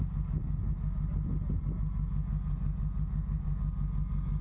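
Land Rover Discovery's engine idling steadily, started to power the winch while the truck is bogged in mud.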